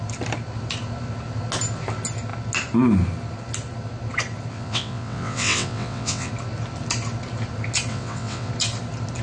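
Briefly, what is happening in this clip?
Snow crab legs being handled and eaten by hand: scattered sharp clicks and snaps of shell cracking, with mouth sounds of chewing and lip smacking.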